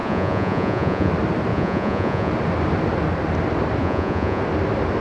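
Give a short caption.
Paint spray booth ventilation fans running.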